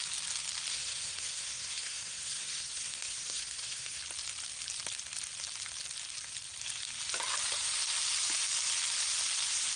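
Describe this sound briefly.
Pork pieces sizzling in hot oil in a nonstick frying pan, with a steady hiss, as a metal spatula stirs them.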